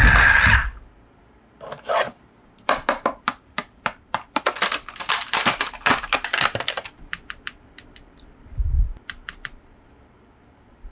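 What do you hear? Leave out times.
Small plastic toy figures handled at close range, with quick clicks and taps.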